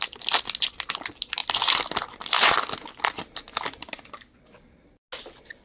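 Foil wrapper of a Panini Prestige football card pack crinkling and tearing open in gloved hands, loudest about two seconds in, then a few light rustles as the cards come out.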